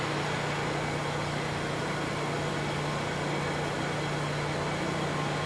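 Machinery running with a steady low hum over an even hiss.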